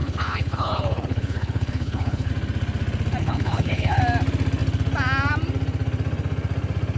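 Small motorboat's engine running steadily underway, a low drone with an even rapid pulse.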